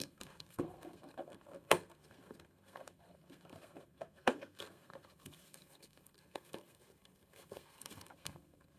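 Hands pulling the fabric-covered foam cheek pads and liner out of a full-face motorcycle helmet: fabric rustling and crinkling with scattered sharp clicks and knocks, the loudest about one and a half seconds in.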